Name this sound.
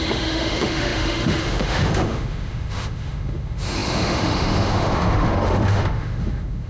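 person moving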